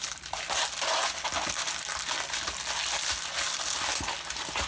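Clear plastic film and a diamond painting canvas crinkling and crackling as they are handled and rolled up by hand.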